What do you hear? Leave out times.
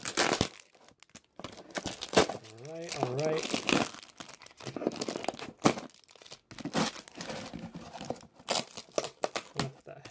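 Plastic trading-card pack wrappers crinkling and cardboard tearing as packs glued inside a cardboard box are peeled off it, in a string of short crackles and rips.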